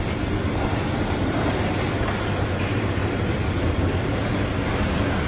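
Motor-driven rotary oil mill (ghani) running, its pestle turning in a stone mortar full of groundnuts as they are crushed for oil. The sound is a steady mechanical rumble with a low hum.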